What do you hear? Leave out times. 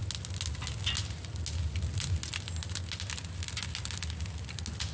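Glowing charcoal crackling and popping under a grill grate: irregular sharp pops over a low, steady rumble of the fire.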